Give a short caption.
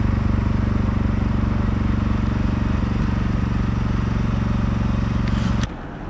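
A vehicle engine idling steadily with an even low hum.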